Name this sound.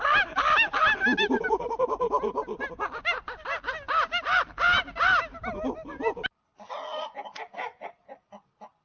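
chicken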